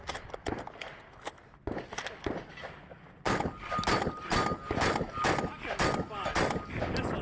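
Rapid gunfire from a Stoeger M3K 12-gauge semi-automatic shotgun and then a CZ SP-01 pistol. Loud shots come about two a second from about three seconds in, with steel targets ringing in a steady tone as they are hit. Lighter clicks and knocks come before the shooting picks up.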